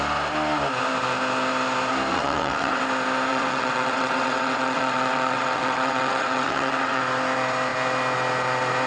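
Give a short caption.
Stihl MS880 two-stroke chainsaw on a chainsaw mill, running under load as it rips a 32-inch oak log lengthwise.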